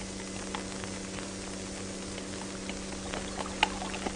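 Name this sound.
donkey hooves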